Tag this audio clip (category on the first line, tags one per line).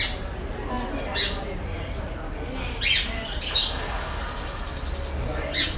Sound effects > Human sounds and actions
ambience
background
foley
mallorca
town